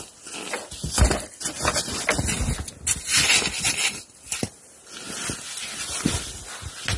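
Flat stones being set in place by hand to build a fireplace: irregular knocks and scrapes of rock on rock and gravel, with a sharp knock near the end.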